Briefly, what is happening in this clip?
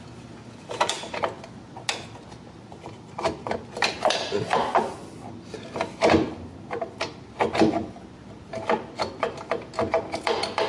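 Irregular metallic clicks and clanks as drum brake shoes and their spring hardware are handled and fitted onto the steel backing plate of a 2000 Jeep Wrangler TJ, coming in small clusters of taps.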